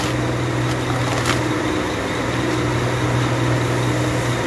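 Steady low drone of machinery running in the background, even in level throughout, with two faint clicks, one just after the start and one about one and a half seconds in.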